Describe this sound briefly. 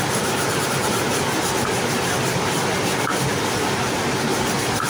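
An oil pastel stick rubbed back and forth over drawing paper as it shades, faint and steady, with a handful of short sharp clicks scattered through.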